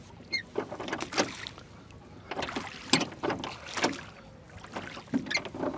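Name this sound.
rowing boat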